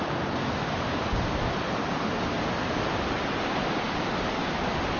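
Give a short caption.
Steady rushing of the Kymi river's rapids.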